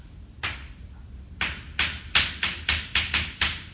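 Chalk writing on a blackboard. One short tap comes just over half a second in, then a quick run of about ten short chalk strokes and taps from about one and a half seconds in until near the end.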